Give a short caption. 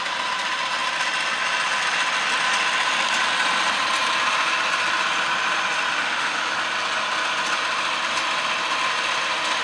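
1981 Hardinge HLVH toolroom lathe running.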